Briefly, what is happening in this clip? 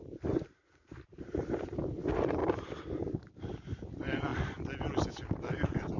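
A man's voice talking indistinctly, with wind buffeting the microphone.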